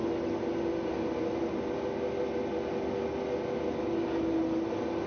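John Deere 9560 combine running while harvesting, heard from inside the cab: a loud, steady drone of engine and threshing machinery with a constant hum that does not change pitch.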